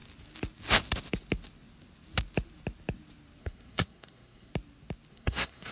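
Irregular sharp taps and clicks, several a second at times, the loudest about a second in and around four seconds in.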